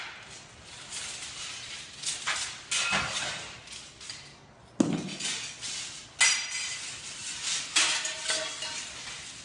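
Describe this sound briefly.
Scrap copper wire and tubing clattering and clinking as it is handled and sorted on a pile. The metal rattles and knocks irregularly throughout, with a few louder clanks.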